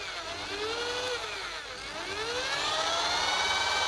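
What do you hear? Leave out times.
Electric drill spinning an 80-amp car alternator through a belt on its chuck, to charge a flat battery. Two short blips of the drill.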